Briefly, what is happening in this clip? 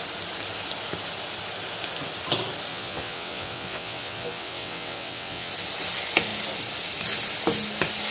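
Chopped onion and tomato sizzling in oil in a kadhai.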